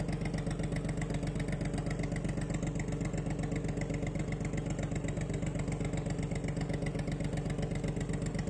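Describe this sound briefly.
Boat engine idling steadily, a fast even chug that does not change.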